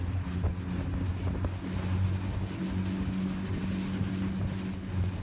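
Boat's outboard motor running at a steady pitch under a rushing noise of wind and water.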